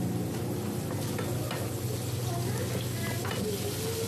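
A spatula stirring fried tofu cubes and minced beef in a sizzling sauce in a nonstick frying pan, with a few sharp taps of the spatula against the pan.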